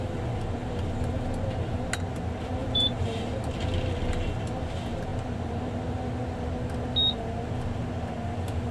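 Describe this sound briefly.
John Deere 1170G forest harvester's diesel engine and hydraulics running steadily, heard from inside the cab, with the drone's pitch wavering slightly as the crane and harvester head work. Short high beeps sound several times.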